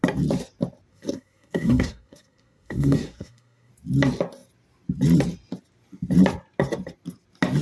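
A fire roll being rolled hard under a wooden board on a plywood tabletop. The board makes a rhythmic rubbing stroke about once a second, working the roll hot by friction to try for an ember.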